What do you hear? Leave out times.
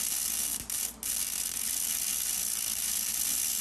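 MIG welder laying a continuous bead on a steel car frame-rail patch panel.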